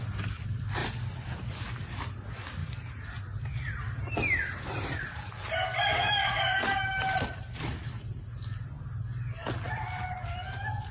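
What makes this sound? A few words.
rooster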